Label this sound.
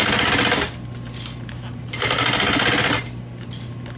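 sewing machine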